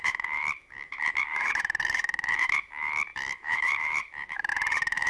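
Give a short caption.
Frogs croaking: a steady chorus of short calls repeated in quick succession and overlapping, with no pause.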